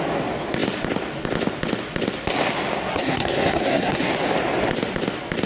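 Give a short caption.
'Pure Power' fireworks battery firing shot after shot: a rapid, irregular string of sharp bangs and pops over a continuous rushing noise of the bursts.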